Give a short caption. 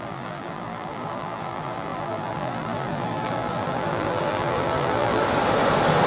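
Train hauled by a locomotive approaching and passing at speed.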